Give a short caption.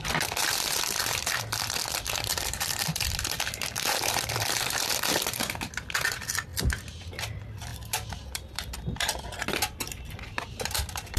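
Hands handling small plastic stationery items: long stretches of crinkling and rustling, with sharp clicks and taps of small plastic pieces being handled and set in place between them.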